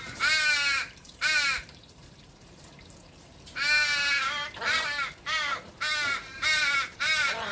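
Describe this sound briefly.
Australian ravens calling.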